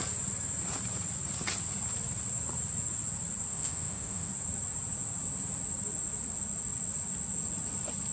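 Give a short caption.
Steady high-pitched drone of insects over a low rumble.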